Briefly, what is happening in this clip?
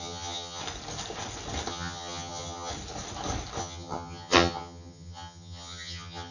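Wire whisk stirring flour, egg and coconut milk into a batter in a glass bowl: faint wet swishing and mixing.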